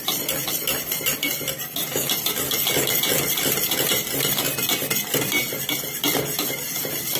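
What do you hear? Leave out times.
A utensil stirring a liquid mixture briskly in a stainless steel pot, scraping and clicking against the metal in quick, continuous strokes.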